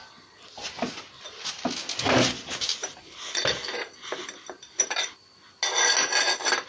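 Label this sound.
ceramic mug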